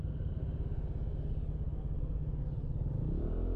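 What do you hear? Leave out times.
Motorcycle engine running under a steady low rumble while riding.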